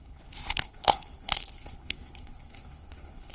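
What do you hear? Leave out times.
Raw tiger prawn being pulled apart by hand and bitten and chewed close to the microphone: scattered small crackles and clicks of shell and flesh.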